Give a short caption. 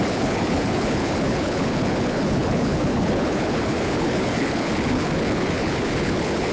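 Flight sound of a two-stage high-power rocket (Loki M2550 booster staged to an Aerotech K700W sustainer), heard on board the sustainer: a continuous, very loud rushing noise of motor burn and air rushing past the airframe through boost and climb, with no distinct breaks.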